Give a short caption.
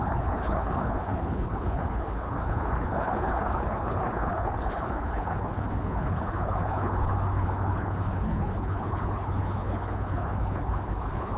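Rural ambience: scattered short, high chirps of small birds over a low, steady rumble.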